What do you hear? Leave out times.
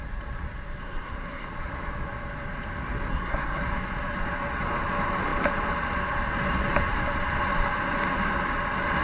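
Skis running over packed snow with a steady scraping hiss, with wind rumbling on the microphone.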